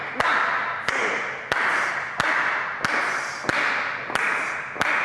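High heels of a group of women walking in step on a hard tiled floor, the strikes landing together about one and a half times a second, each followed by a ringing haze in the room. The sound cuts off suddenly near the end.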